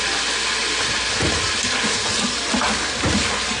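Onions, green peppers and smoked bacon with tomato paste, garlic and cumin sizzling steadily as they sauté in an Instant Pot's stainless steel inner pot, with a few soft knocks and scrapes of a spoon stirring them.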